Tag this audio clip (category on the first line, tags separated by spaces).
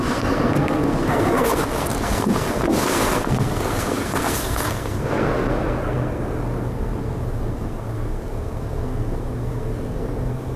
Soundscapes > Indoors
quiet slap squeak walking